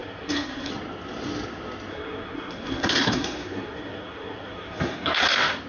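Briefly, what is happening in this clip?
Dishwasher's top cutlery tray being slid and handled: a string of knocks and rattles of the plastic rack and clinking metal cutlery.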